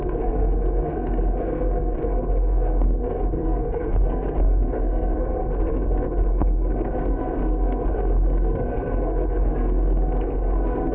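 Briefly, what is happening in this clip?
Steady, loud wind rush and road rumble on a bike-mounted camera's microphone while riding along a street.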